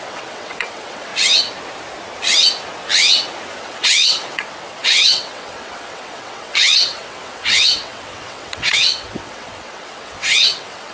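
A bird calling over and over: about ten short notes, each falling in pitch, roughly a second apart. A few sharp clicks fall between them.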